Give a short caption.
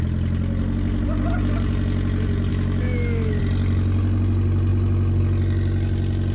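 Honda S2000's four-cylinder engine started open header, with the catalytic converter removed so the exhaust exits straight from the header.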